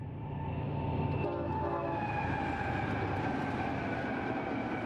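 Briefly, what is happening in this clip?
BNSF freight train's diesel locomotives passing close by, with the air horn holding a long chord that slowly falls in pitch as the lead units go by, over the engines and the rumble of wheels on the rails.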